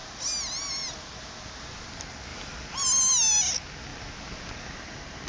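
Young black-and-white kitten meowing three times: a short meow at the start, another about half a second in, and a louder, longer meow about three seconds in. A few quick knocks near the end.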